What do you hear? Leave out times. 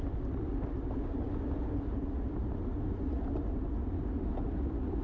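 Steady wind rush buffeting the microphone of a camera on a racing bicycle ridden at speed, with a steady low hum under it.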